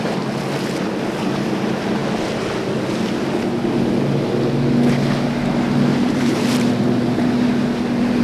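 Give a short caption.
Outboard motors of passing boats running at speed with a steady low drone, over the rush of hulls cutting through choppy water and wind on the microphone; a couple of brief splashes stand out.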